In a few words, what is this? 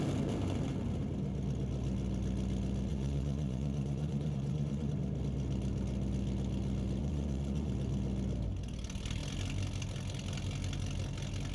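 car engine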